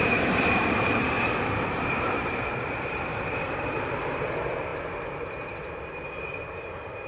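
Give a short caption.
Boeing KC-135R Stratotanker's four CFM F108 turbofan engines as the tanker flies past.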